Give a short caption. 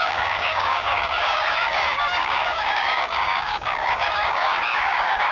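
A large flock of greater flamingos calling together during their group courtship display.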